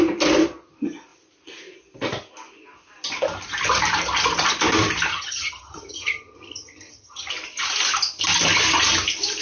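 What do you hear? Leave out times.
Washing up by hand in a stainless steel sink.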